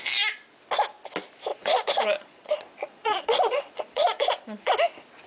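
Baby sobbing in short, broken cries, about ten choppy bursts rather than one long wail.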